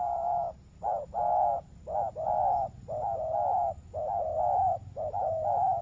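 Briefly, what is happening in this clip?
Spotted doves cooing.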